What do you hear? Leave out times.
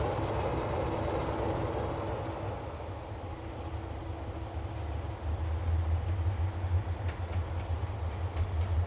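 A CFR 060-DA diesel-electric locomotive hauls passenger coaches past, its engine and the clatter of wheels over rail joints growing louder.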